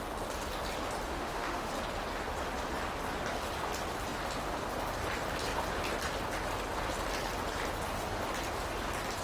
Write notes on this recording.
In a pasture, it's raining a lot. All is wet and we are waiting in a barn.